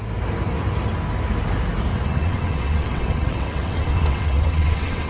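Homemade RC crane's hoist motor running with a low steady hum as it lifts a mini excavator of about 150 kg off the ground. A short high tone sounds near the end.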